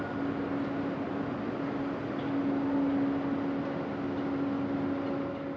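Boeing 777-200 airliner's twin jet engines climbing out after takeoff: a steady rushing jet noise with a low steady hum underneath, fading near the end.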